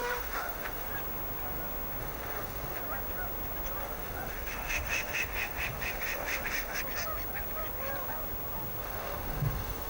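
A flock of Canada geese honking, many calls overlapping, with a quick run of evenly spaced honks around the middle.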